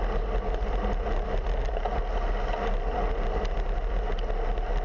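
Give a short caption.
Steady rushing wind noise on the microphone of a road bike's handlebar-mounted camera, mixed with rolling road noise as the bike rides along asphalt at speed.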